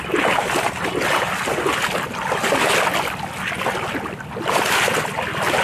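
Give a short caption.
Shallow water splashing and sloshing unevenly as a hooked snakehead is dragged through the surface and feet wade through the weedy shallows.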